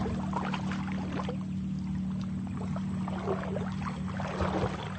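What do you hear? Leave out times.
People wading through shin-deep floodwater, each step a sloshing splash.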